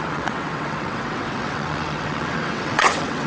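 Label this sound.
baseball bat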